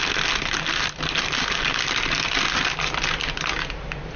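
Rapid crinkling and rustling of a plastic flour packet, handled while dry coating flour is readied for chicken hearts. It thins out about three and a half seconds in.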